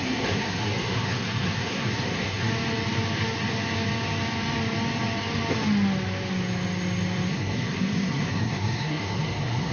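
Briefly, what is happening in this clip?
A steady machine drone, like an electric motor or fan running, with several steady tones over a rushing noise.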